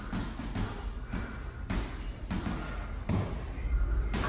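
Punches landing on a heavy punching bag: a train of irregular thuds, roughly two a second.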